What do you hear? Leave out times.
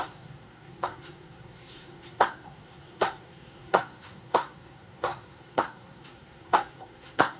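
Stylus pen tapping and clicking on the glass of an interactive smart-board display while writing.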